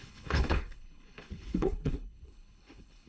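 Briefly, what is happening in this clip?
Computer cables and plugs being handled and pushed into the back of a desktop PC and a wall socket: scattered clicks, rattles and knocks.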